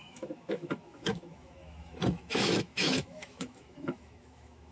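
Cordless drill-driver with an 8 mm socket run in two short bursts, loosening a hose-clamp screw on the air intake duct, among light clicks and taps of handling.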